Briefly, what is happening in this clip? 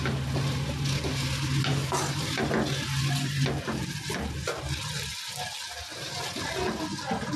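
Minced meat with onions and tomatoes stirred in a non-stick wok with a wooden spatula: faint scraping and tapping of wood on the pan, with a light sizzle of frying, over a low steady hum.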